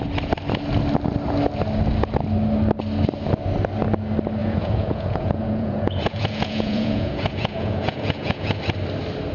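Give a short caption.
Running footsteps and gear knocks on concrete, an irregular quick string of sharp taps, over a steady low hum.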